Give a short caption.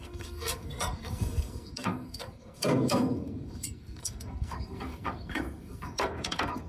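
Irregular metallic clicks and knocks from a wrench and a roller chain as the drive chain on a combine harvester's sprocket is fitted and tensioned.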